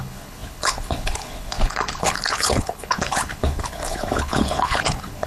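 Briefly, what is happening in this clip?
A dog eating soft fruit off a fork, with wet chewing, licking and mouth smacks in many short clicks.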